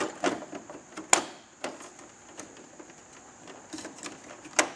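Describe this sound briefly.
Hands working a Victory Vision motorcycle's plastic body panel into place: irregular sharp clicks and knocks of plastic, with rubbing and handling noise in between.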